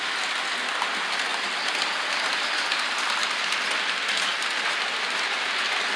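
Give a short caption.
Model train running on the layout track: a steady rushing whir of wheels and motor on the rails, with faint scattered clicks.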